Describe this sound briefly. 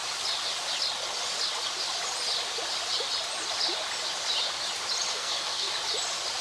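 Shallow stream running over a pebble bed: a steady rush of water dense with small, bright splashes.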